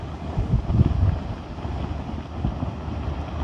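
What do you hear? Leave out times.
Steady rumbling with irregular knocks and crackles from a lava flow cascading down a steep cliff, its blocks of lava and rock tumbling and breaking apart.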